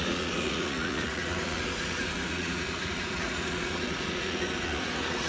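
iRobot Roomba i1+ robot vacuum running with a steady motor hum, with a few short rising tones near the end.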